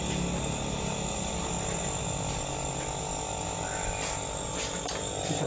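A small used refrigerator compressor runs steadily as a vacuum pump, humming with a light mechanical rattle while it pulls a vacuum on a refrigerator evaporator. A single sharp click comes about five seconds in.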